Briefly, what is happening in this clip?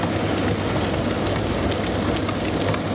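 Long train of OO gauge model brake vans rolling along model railway track: a steady clattering rumble of small wheels on the rails with fine rapid clicking, over a constant low hum.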